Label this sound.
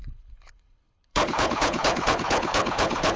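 pistol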